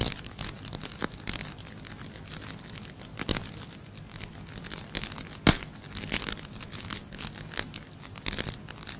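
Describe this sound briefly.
Safety matches burning in a pile.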